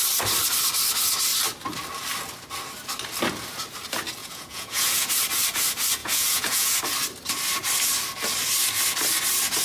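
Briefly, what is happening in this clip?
Sandpaper worked by hand over pine spindles and rails.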